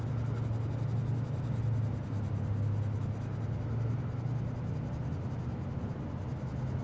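Graphite pencil shading on paper: the lead rubs back and forth in a soft, continuous scratch as dark tone is built up. A steady low hum runs underneath.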